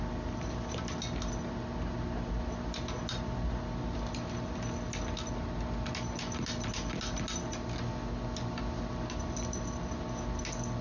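Light metallic jingling and clicking in short bursts as a kitten bats and tussles with feather wand cat toys, busiest about six and a half to seven and a half seconds in. A faint steady hum sits underneath.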